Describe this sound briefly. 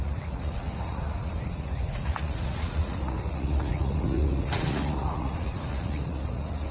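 Steady, high-pitched chorus of insects such as crickets, with a low rumble of wind on the microphone underneath.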